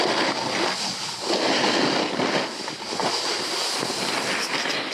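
Skis hissing and scraping over snow on a downhill run, swelling and easing with the turns, with wind rushing on the camera's microphone. A few light clicks near the end.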